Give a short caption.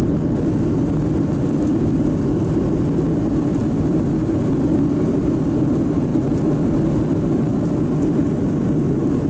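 Boeing 737 turbofan engines at takeoff thrust heard from inside the cabin over the wing: a loud, steady engine noise as the jet rolls down the runway and lifts off.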